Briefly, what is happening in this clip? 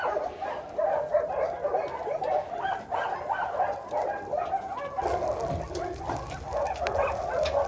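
Many dogs barking and yelping together in a continuous, choppy din.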